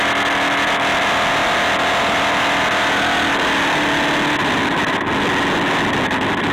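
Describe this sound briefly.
Mini bike engines running loud and steady at riding speed, heard from on board.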